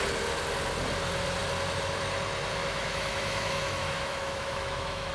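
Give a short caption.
A double-decker guided bus running along the concrete busway track: engine and tyre noise.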